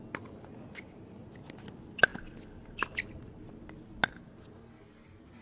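Pickleball paddles striking a plastic ball during a rally: a string of sharp pops at uneven intervals, the loudest about two seconds in.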